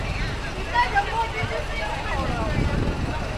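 A brief burst of group voices cuts off suddenly; then a tour coach's engine idles with a steady low rumble under scattered chatter from people nearby.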